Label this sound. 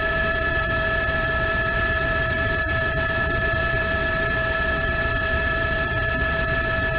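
helicopter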